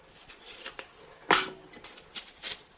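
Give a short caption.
Kitchen knife cutting watermelon rind and zucchini, with irregular sharp clicks and knocks as the knife and the pieces touch a plastic tub and a stainless steel sink.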